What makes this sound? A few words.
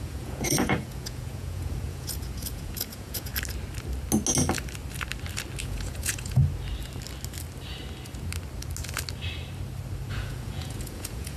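plastic bag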